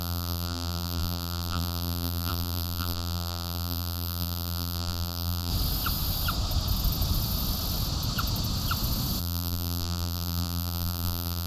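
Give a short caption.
Outdoor ambience: a steady low rumble and hiss, with scattered faint, very short chirps or ticks through it.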